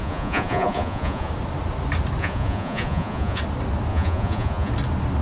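Pliers and a thin metal strip on a chainsaw ticking and clicking as the strip is squeezed and bent round by hand: a handful of light, irregular ticks, the loudest about half a second in, over a low steady hum.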